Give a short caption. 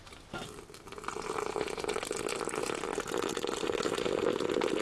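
Hot water poured from a camp kettle into a glass French press in one steady stream.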